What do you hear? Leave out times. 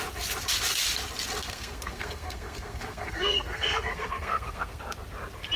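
A Dalmatian panting quietly in short spells, with scattered faint clicks and a few brief high chirps.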